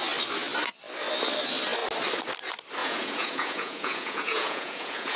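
A single sharp airgun shot about half a second in, followed a moment later by a few quick clicks, over a steady high-pitched hiss.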